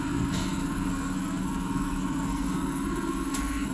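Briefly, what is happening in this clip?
Steady machine hum from a running CRS390 common-rail injector test bench.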